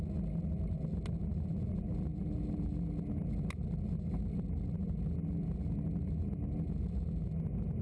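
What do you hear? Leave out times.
Steady roar of wind and a mountain bike's tyres rolling on asphalt, picked up by a camera mounted on the bike's fork, with a hum that slowly shifts in pitch and a few light clicks and rattles.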